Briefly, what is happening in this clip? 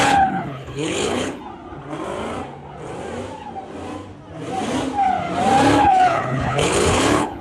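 A car doing donuts.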